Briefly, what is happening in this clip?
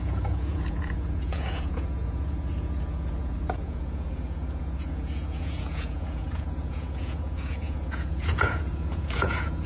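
Chef's knife chopping long green peppers on a wooden cutting board.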